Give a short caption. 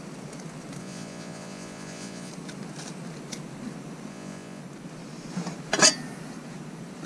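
Water poured and sloshed from a titanium canteen, with sharp metal clinks of the titanium canteen cook set being handled.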